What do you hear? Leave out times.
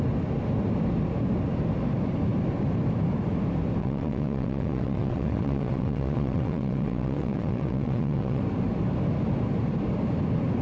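Steady cabin noise of a Boeing 777-300ER in flight: a deep, even rush of engine and air noise that does not change.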